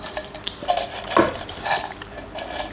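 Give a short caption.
Mr. Potato crisp canister being tipped and handled.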